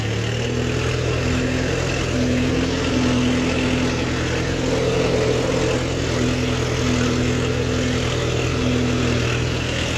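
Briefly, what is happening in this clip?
Kubota MU4501's four-cylinder diesel engine running steadily under load, pulling an 11-tine cultivator through the soil.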